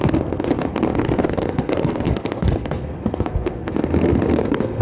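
Large aerial fireworks display bursting in rapid succession: many sharp bangs and pops, several a second, over a continuous din.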